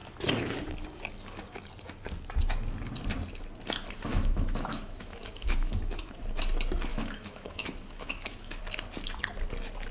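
Close-miked eating of tandoori chicken: chewing and lip-smacking with many small wet clicks, and fingers tearing the roasted chicken apart. A few low knocks sound in the middle.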